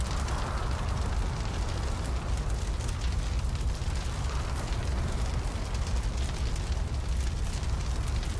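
Fire crackling: a dense run of small pops over a steady low rumble, with a hollow wind swelling softly now and then.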